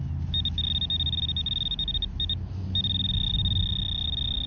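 Garrett Pro-Pointer AT pinpointer sounding a high beep that pulses rapidly, then settles into a continuous tone about three seconds in, the sign that its tip is right on the target in the top soil. A low rumble runs underneath.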